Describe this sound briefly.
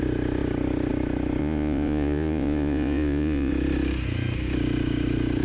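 Motorcycle engine running steadily while riding, heard from on the bike. The engine note shifts to a new pitch a few times as the throttle or gear changes.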